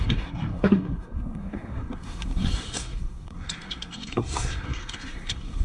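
Scattered metallic clicks and knocks with a few brief rustles, from a brake caliper and tools being handled while the caliper is fitted to the hub.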